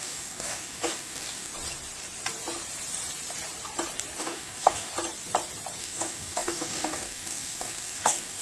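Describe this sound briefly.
Tomatoes, peppers and onions frying in a nonstick pan with a steady sizzle, while a plastic spatula stirs and scrapes them with scattered clicks and taps.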